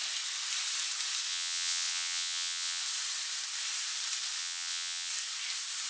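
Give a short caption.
Chicken pieces frying in oil with onion and garlic in a nonstick pan, a steady sizzle.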